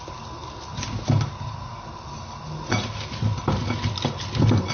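Raw fennel quarters being handled and rubbed with salt on a ceramic plate: scattered light knocks of the pieces and fingers against the plate, with soft rubbing between them.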